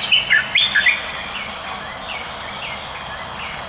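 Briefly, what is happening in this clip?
A steady, high-pitched chorus of forest insects, with short bursts of bird calls breaking in several times.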